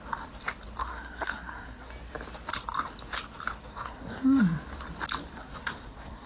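A person chewing a mouthful of grilled meat close to the microphone, with soft, irregular wet clicks from the mouth. About four seconds in there is a short falling 'mm' hum.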